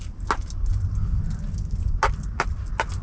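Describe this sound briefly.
A metal spoon clicking and scraping against a metal bowl at irregular intervals as soft food is stirred and mashed.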